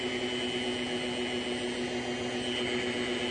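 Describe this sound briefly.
Fun Kitchen planetary stand mixer's motor running with the beaters spinning, a steady whine.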